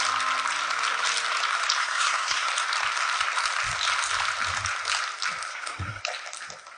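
Audience applauding, the clapping dying away over the last two seconds.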